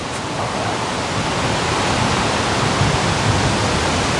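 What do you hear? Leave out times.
Wind rushing through leafy trees, with wind buffeting the microphone.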